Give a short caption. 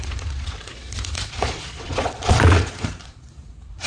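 Plastic packaging bags crinkling and rustling as they are handled inside a cardboard box.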